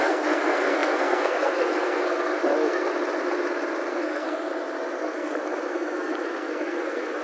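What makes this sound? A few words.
tractor engine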